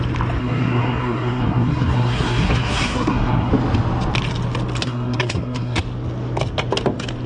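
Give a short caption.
A steady low motor hum from the boat, with scattered clicks, crackles and the crinkle of a plastic bag as a crappie is fought, handled and landed by hand.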